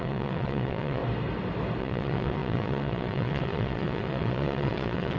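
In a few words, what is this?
background noise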